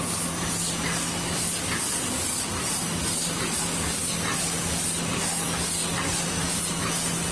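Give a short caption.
ACE interfold dispenser napkin machine with lamination and two-colour printing running at speed: a steady hum with a hiss over it and a fast, irregular ticking from the folding and roller sections.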